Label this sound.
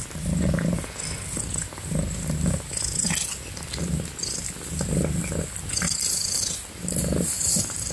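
cat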